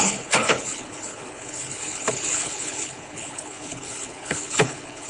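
Tray of mangoes being set onto a refrigerator freezer shelf: a few sharp knocks and clunks, the loudest about half a second and half a second in and a pair about four and a half seconds in, over a steady rumbling hum.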